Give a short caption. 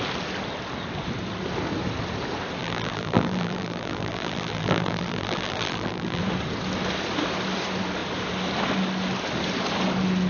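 Mako center-console boat's Mercury 225 outboard motor running at a steady drone as the boat pushes through rough, breaking water, with rushing spray and wind on the microphone.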